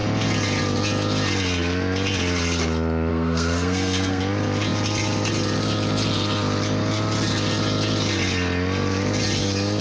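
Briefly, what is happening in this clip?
Brush cutter engine running hard as the cutting head slashes through grass and weeds.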